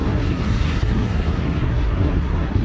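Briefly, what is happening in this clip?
Motorcycle engine running steadily at riding speed, with a heavy low rumble of wind buffeting the microphone on the moving bike.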